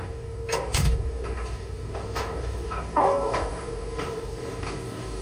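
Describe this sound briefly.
Steady machinery hum in a fireboat's engine room, with a few short knocks.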